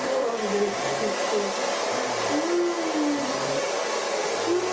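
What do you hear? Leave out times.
Handheld hair dryer blowing steadily at close range over a bulldog's fur, with an even rushing whir.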